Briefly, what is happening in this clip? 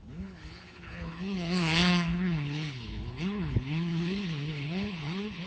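A vehicle motor revving up and down in quick repeated pulses.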